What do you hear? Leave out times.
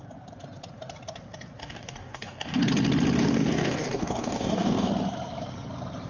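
Harley-Davidson V-twin motorcycle engine idling.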